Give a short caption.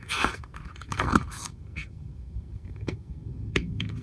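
Paper pages of a softcover booklet being turned and flexed by hand: a few short, faint rustles and crackles.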